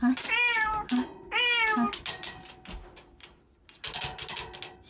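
Domestic cat meowing twice, two drawn-out calls about a second apart, followed by a scatter of light clicks.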